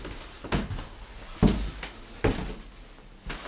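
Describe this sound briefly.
A series of irregular knocks and thumps, about ten in all.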